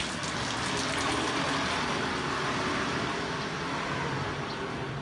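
Water running from a garden hose over a dog's wet coat and splashing on a tiled floor, a steady rush that thins out near the end.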